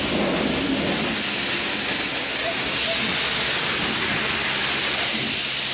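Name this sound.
pressure washer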